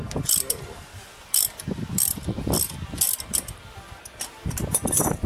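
Socket ratchet clicking in short bursts about every half second, with low metallic clunks, as it undoes a front brake caliper carrier bolt.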